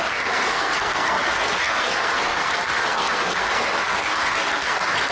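Audience applauding, steady and loud.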